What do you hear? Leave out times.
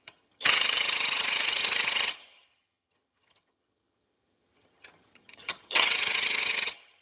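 DeWalt cordless impact wrench hammering a bolt tight through a 3D-printed PLA dimple die, pressing a dimple into 1.2 mm mild steel.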